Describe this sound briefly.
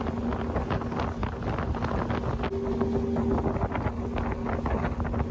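Pontoon boat motor running steadily under way, with a low rumble and a steady engine tone that shifts pitch a couple of times.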